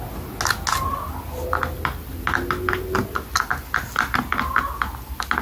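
A rod stirring tinted epoxy in a clear plastic cup, knocking and scraping against the cup's sides in a rapid, irregular run of clicks, with a few faint squeaks.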